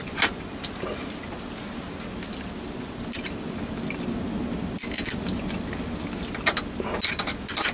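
Steel open-ended spanner clinking against nuts and lathe fittings while a nut is turned: scattered sharp metallic clicks, busiest in the second half.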